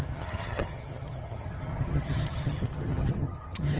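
Low rumble of wind buffeting the microphone outdoors, with a couple of brief clicks, one about a second in and one near the end.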